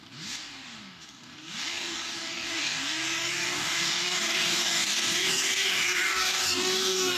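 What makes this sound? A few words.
ATV engine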